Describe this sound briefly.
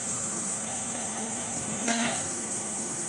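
A steady high-pitched chorus of summer cicadas.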